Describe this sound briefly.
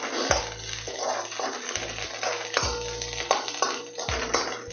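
Metal spoon scraping and knocking against a metal kadhai, tossing fried vegetable Manchurian balls with chopped onion and garlic, over a frying sizzle.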